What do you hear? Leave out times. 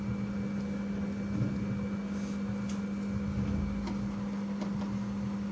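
A steady, unbroken electrical or mechanical hum with one strong low tone and a fainter higher whine, and a few faint clicks scattered through it.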